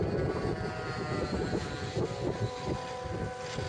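Radio-controlled model airplane's motor and propeller droning at a steady pitch as it comes in low to land.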